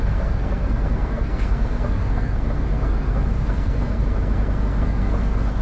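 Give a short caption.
Scania R450 truck's diesel engine running at low revs as the truck manoeuvres slowly, heard from inside the cab.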